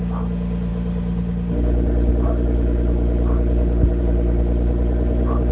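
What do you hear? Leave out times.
2017 Nissan GT-R's twin-turbo V6 idling steadily through an Armytrix valve-controlled exhaust, the valves switching between closed and open.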